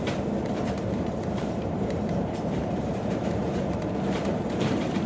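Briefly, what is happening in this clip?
Cabin noise of a BYD large electric bus under way: steady road and tyre rumble with a faint electric-drive whine that comes and goes, and two brief knocks from bumps in the road.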